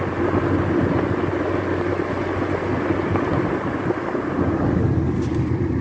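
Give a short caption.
Car driving along a rough rural road, heard from inside the cabin: a steady noise of wind, tyres and engine.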